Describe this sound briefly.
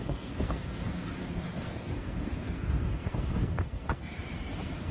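Loaded autorack freight cars rolling past at close range: a steady, loud rumble and clatter of steel wheels on the rails.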